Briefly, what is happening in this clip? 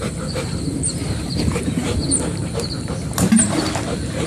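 Dogs swimming in a still creek, faint: light water splashes and scattered small clicks.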